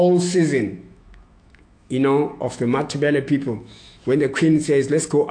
Amakhosi Cultural Centre, Makokoba, Bulawayo, Zimbabwe - Unknown heroes...
… going back in history, again hardly anyone knows the fascinating stories, Cont continues… such as these of women heroes …
29 October 2012